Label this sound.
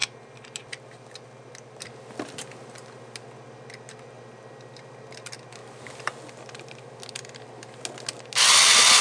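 electric screwdriver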